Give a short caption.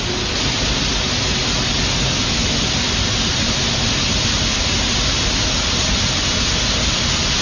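Steady rushing noise with a faint steady hum, from a tractor running a grain cart's auger while it unloads soybeans into a semi trailer.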